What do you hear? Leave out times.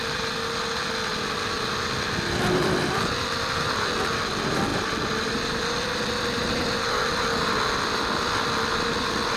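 Blade 200 QX quadcopter's motors and propellers whining steadily, heard from the craft itself, the pitch wavering and dipping briefly a few times. Heavy wind noise runs underneath.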